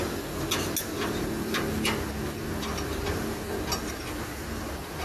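Irregular light metallic clicks and taps from a spanner knocking against the steel radiator grille of a diesel generator, about eight of them, over a steady low hum.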